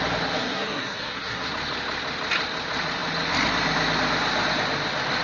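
Fiat 980 DT tractor's diesel engine running steadily while the tractor backs its rear loader bucket into a pile of wet material, with a couple of faint clicks partway through.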